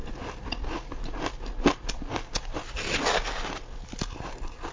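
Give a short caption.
Crumbly purple ice being crunched and chewed close to the microphone, a dense crackle running through, with a spoon scooping it from a plastic tub.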